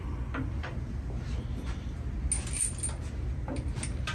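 Scattered light metallic clicks and taps of small engine parts and hand tools being handled at the oil pan, one sharper click near the middle, over a steady low hum.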